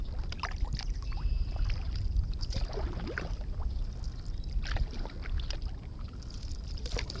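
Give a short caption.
Kayak paddle strokes: the blades dipping in and water splashing and dripping off them at an irregular pace.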